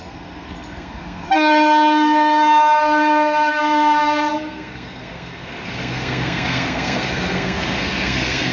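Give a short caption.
Double-headed Indian Railways WAG-7 electric locomotives hauling a freight train past.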